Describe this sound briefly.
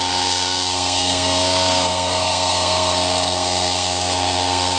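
Tabata 32 cc two-stroke backpack brush cutter running steadily under load, its eight-line nylon trimmer head cutting through tall grass with a constant hiss over the engine's whine.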